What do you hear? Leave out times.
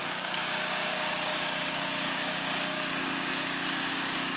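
Riding lawn mower engine running hard as the mower climbs a rough dirt slope.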